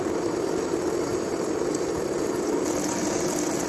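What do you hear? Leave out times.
Heavy-duty metal lathe running steadily under load with a low hum, its turning tool cutting a metal gear blank under flood coolant.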